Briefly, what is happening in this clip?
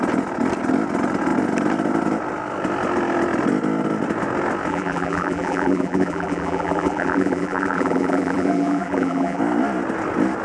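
Off-road motorcycle engine running and revving on a trail, its pitch rising and falling continually with the throttle.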